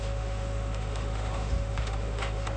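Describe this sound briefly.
An engine running steadily at a constant speed, with a steady hum throughout.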